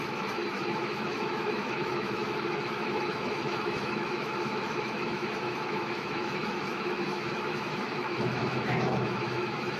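Steady background hiss with a faint hum and no distinct event; a brief soft swell about eight and a half seconds in.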